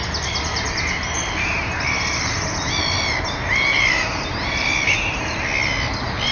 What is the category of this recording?
Soundscapes > Nature